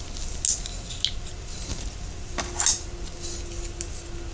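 Long-handled paintbrushes clicking lightly against one another as a handful is sorted through, a few separate clicks spread out.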